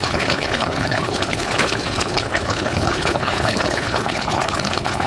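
Pig's foot and dried deer stew boiling hard in an open aluminium pressure cooker pot, with a steady bubbling full of small irregular pops. It starts abruptly just after the start.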